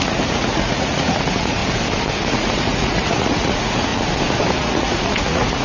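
Swollen, muddy floodwater rushing steadily, mixed with heavy rain falling.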